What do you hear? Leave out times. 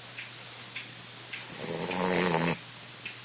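Boxer puppy snoring in its sleep.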